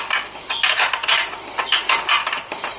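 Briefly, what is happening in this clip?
Ratchet clicking in quick runs with short pauses, as the clamp bolts of a motorcycle sump guard's front bracket are tightened onto the frame.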